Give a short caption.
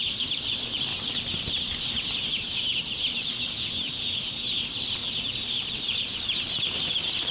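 A large flock of young chicks peeping all at once: a dense, unbroken chorus of short high chirps.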